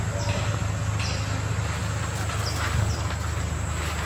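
Short scratchy rustles of dry leaves and scrapes on rock, about once a second, as a young macaque scrambles about, over a steady low hum.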